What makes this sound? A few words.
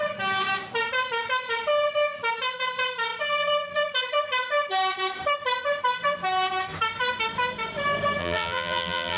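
bus horn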